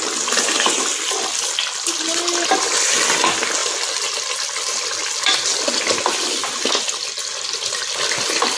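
Mutton frying in oil with yogurt and ginger-garlic paste in a metal pot, sizzling steadily while a spatula stirs and scrapes through it, with scattered scrapes. This is the bhuna stage of a curry, the masala being fried down.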